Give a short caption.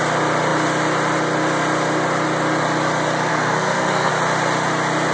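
Small lawnmower engine driving a homemade alternator generator under the load of a refrigerator and freezer.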